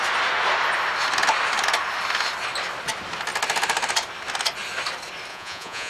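Metal scraping and clicking as a small screwdriver is worked round the edge of a seized ABS sensor in the front hub knuckle and the sensor is wiggled loose, with a quick rattle of clicks around the middle.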